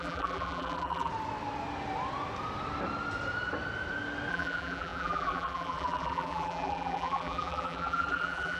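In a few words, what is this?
siren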